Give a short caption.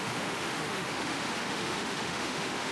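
Steady rush of whitewater: a river wave breaking and churning in rapids.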